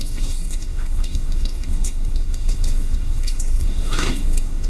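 Hot cooking oil foaming in a steel kadhai, sizzling with scattered small pops and crackles. About four seconds in there is a short, louder sizzle as the panch phoron spices hit the oil.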